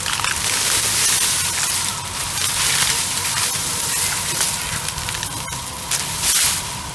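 Rustling and crackling of grass and stiff pineapple leaves as pineapple plants are pulled up by gloved hands from a weedy row. About six seconds in there is a louder rustle as a bundle of plants is tossed onto a cart.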